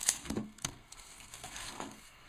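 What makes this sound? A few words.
plastic bag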